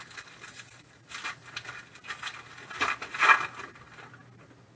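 Foil wrapper of a Panini Prizm football card pack crinkling and tearing as it is handled and ripped open. It is loudest about three and a half seconds in and dies away after about four seconds.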